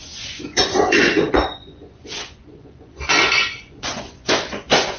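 Kitchen dishes and utensils clinking and clattering as someone rummages for a forgotten item: a cluster of knocks about a second in, one clink ringing briefly after it, a denser clatter a little past three seconds, then a few lighter knocks.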